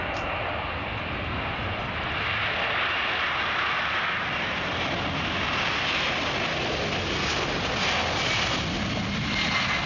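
Twin jet engines of a Boeing 767 at takeoff thrust on its takeoff roll, a steady rushing noise that grows a little louder toward the end.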